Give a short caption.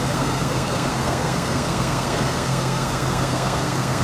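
Steady rushing of a muddy, rain-swollen waterfall heard from inside a car, with a low, even hum of the car's idling engine underneath.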